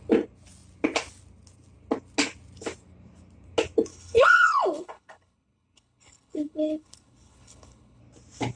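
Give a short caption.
Slime being poked, pressed and squeezed by hand, giving irregular sharp clicks and pops over a faint steady low hum.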